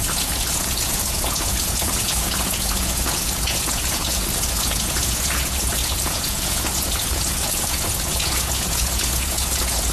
Flumet, France - Stream
A stream is falling from the mountain ; in the entrance of a underground slate quarry, it makes a sound like a constant rain. It's a sunny weather but it's raining everytime here.